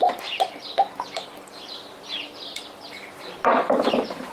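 Small birds chirping in the background, with one sharp knock about three and a half seconds in.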